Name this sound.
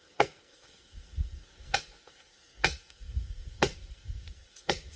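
chopping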